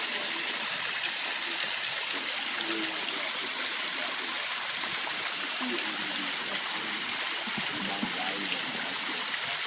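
Water falling steadily over a decorative concrete rock waterfall and splashing into its pond: a constant rushing and trickling.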